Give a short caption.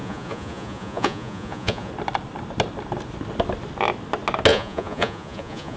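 Scattered clicks and light knocks of a hand fitting a cover onto a Singer Heavy Duty sewing machine.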